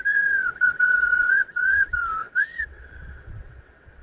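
A person whistling a short tune of about eight notes that slide slightly up and down, lasting about three seconds. Near the end there is a faint, high, rapid trill.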